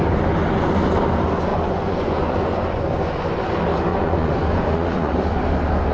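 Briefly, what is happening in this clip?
Steady rush of wind and road noise while riding a bicycle along a roadside bridge path, with a low hum underneath.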